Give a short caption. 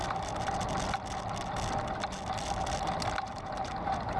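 Trek Stache 9 29+ mountain bike rolling over a rocky dirt trail: a steady hum of the wide tyres under frequent sharp clicks and rattles from stones and the bike's parts.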